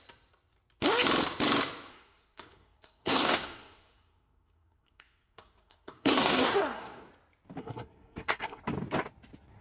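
DeWalt cordless driver running in short bursts to back screws out of a Power Wheels Dune Racer's plastic body. Four bursts, each winding down at the end, followed by light clicks and rattles near the end.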